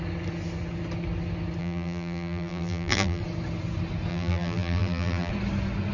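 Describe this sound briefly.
John Deere 6175R's six-cylinder diesel engine running steadily, heard from inside the tractor cab.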